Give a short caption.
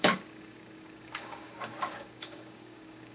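Sony TC-K850ES cassette deck being loaded: the eject button clicks.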